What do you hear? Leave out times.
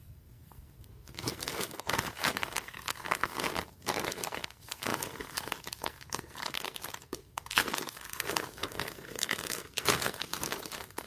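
Clear plastic packaging crinkling and rustling as hands handle a bag of crew socks and pull it open.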